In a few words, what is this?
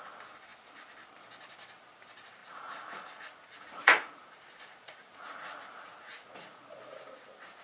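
pencil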